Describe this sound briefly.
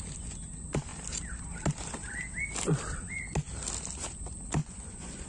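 Irregular sharp blade strikes, a machete or knife chopping at bamboo around a bamboo shoot, about ten blows spread out with pauses between them. A steady high insect drone runs underneath.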